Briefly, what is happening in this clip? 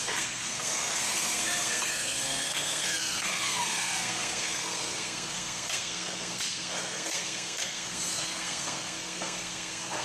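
Woodworking shop noise: quick, sharp knocks like hammering over a steady machinery hiss.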